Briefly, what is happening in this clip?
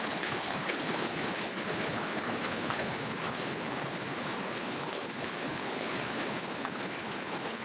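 Hail falling steadily, a dense hiss of many small pellets striking grass, paving and wooden picnic tables.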